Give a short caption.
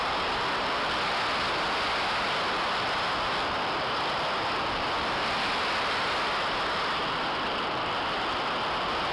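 Loud, steady rush of airflow over the onboard camera's microphone of an RC slope glider in flight.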